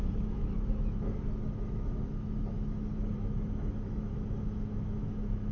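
R42 subway car heard from on board: a steady rumble with a constant low hum running through it.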